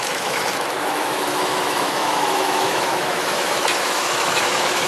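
Automatic level-crossing barriers lifting while waiting traffic idles: a steady mechanical and engine hum, with a sharp click nearly four seconds in.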